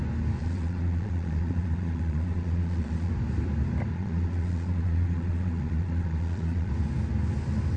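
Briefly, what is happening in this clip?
Steady low rumble with a faint constant hum, heard inside a car cabin.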